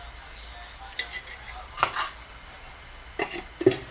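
Metal ladle clinking and scraping against a metal kadhai (wok) as a ladleful of oil is spread in it: a few separate sharp clinks, the loudest near the end.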